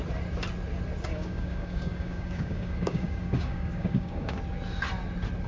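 Steady hum of a parked Airbus A350-900 cabin, with several short clicks and knocks as a seat-back entertainment screen is unfolded from the armrest on its hinged arm.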